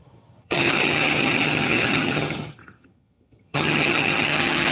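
Electric food chopper (Mitochiba) grinding Oreo biscuits into crumbs, run in two presses: it runs for about two seconds, stops for about a second, then starts again and keeps running.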